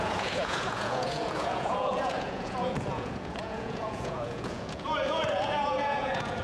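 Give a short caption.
Basketball being dribbled and bounced on a sports-hall court, with players' voices calling out in the echoing hall.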